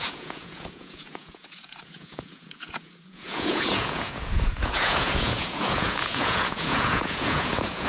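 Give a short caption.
Footsteps of boots on thin new ice.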